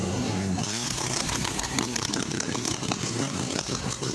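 A sport motorcycle's engine running at high revs during a wheelie. Its pitch drops about a second in, then holds steady.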